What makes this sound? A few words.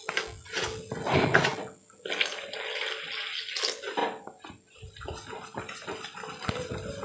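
whisk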